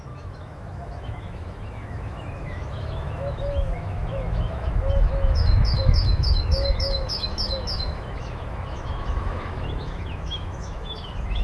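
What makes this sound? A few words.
bird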